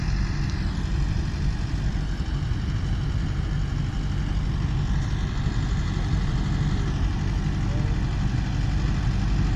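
Tractor diesel engine running steadily as it tows a beach-cleaning machine over sand, growing slightly louder as it draws closer near the end.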